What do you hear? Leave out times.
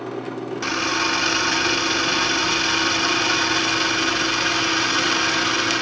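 Jet drill press running, its twist drill bit cutting into steel plate: a steady motor hum.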